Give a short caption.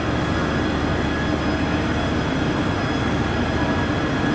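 Self-propelled multi-wheeled transporter moving a rocket engine section, its drive running with a steady hum and several steady high-pitched whining tones.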